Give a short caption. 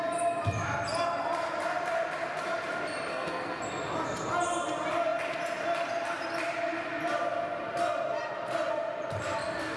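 A basketball bouncing on a hardwood court in a large, echoing sports hall, under indistinct shouts and chatter from players and a small crowd.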